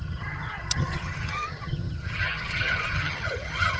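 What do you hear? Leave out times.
Wind buffeting the microphone in uneven low gusts.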